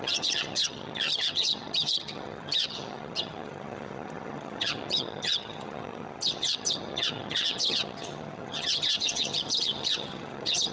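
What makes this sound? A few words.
sparrow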